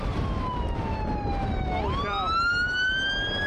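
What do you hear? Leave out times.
Emergency vehicle sirens wailing.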